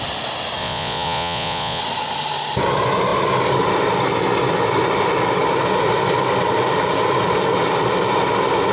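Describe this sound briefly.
Red Dragon propane weed torch burning with a steady hiss.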